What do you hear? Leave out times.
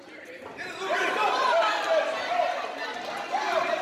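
Indistinct chatter of several voices, echoing in a large gymnasium, with short lulls between stretches of talk.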